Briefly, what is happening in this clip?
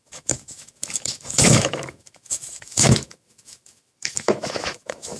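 Plastic shrink wrap on a Blu-ray case being slit with a pocket knife and torn and peeled off.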